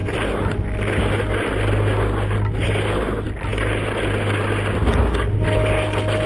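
Wind rushing over a body-worn action camera's microphone while skiing on frozen snow: a loud, steady noise with a low rumble and brief dips about once a second.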